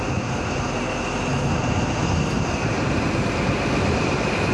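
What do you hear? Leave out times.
Diesel train running.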